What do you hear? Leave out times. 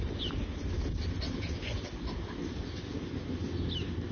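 Young puppies moving about and sniffing in grass.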